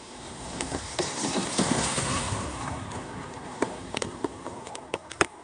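A motor vehicle passing close by, its sound swelling to a peak about two seconds in and then fading away. A few sharp footstep-like clicks follow near the end.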